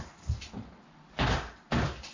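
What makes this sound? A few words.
window blind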